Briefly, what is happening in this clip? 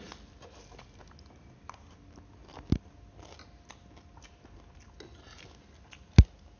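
Eating at a table: a spoon and fork clink and scrape on plates at irregular moments, with chewing of grilled pork in between.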